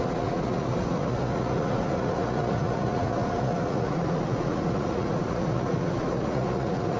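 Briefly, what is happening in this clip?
CNC router running.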